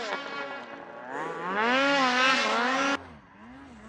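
Snowmobile engine revving hard, its pitch rising and falling every second or so as the sled climbs through deep snow. About three seconds in the sound cuts off abruptly to a fainter snowmobile revving up and down.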